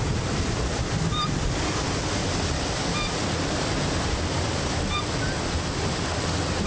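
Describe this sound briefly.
Steady rush of water from a small waterfall, with wind buffeting the microphone.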